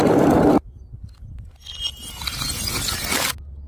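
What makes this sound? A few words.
scraping objects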